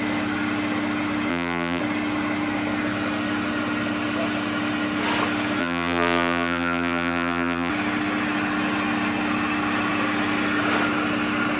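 Steady hum of aquarium equipment running, a fixed low tone over an even hiss.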